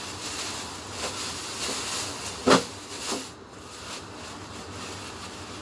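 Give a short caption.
Plastic bags rustling and crinkling as groceries are handled.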